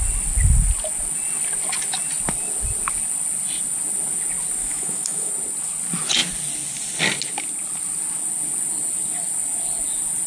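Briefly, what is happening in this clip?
Steady high-pitched insect chorus, such as crickets.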